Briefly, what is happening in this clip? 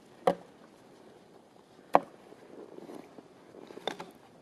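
Four sharp, separate knocks.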